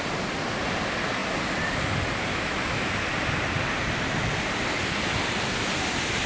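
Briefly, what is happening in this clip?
Athirappilly Falls on the Chalakudy River: a large waterfall pouring onto rocks, heard as a steady, loud rush of falling water.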